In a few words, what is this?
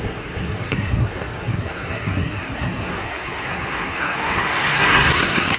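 wind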